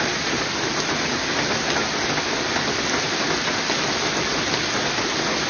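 Heavy rain falling steadily, an even, unbroken hiss.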